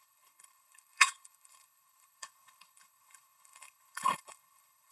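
Metal ladle clinking against a stainless steel pot and bowl as soup is served: one sharp clink about a second in, a softer one a little over a second later, then a few light ticks.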